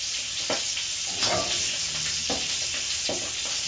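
Trout fillet frying skin-side down in a skillet, a steady sizzle.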